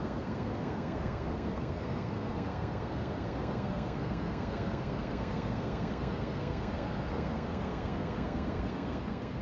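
Fast-flowing mountain river, swollen after rain upstream, giving a steady rush of water. A man's voice starts near the end.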